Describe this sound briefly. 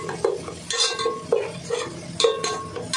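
Onion and ginger-garlic paste frying in hot oil, sizzling.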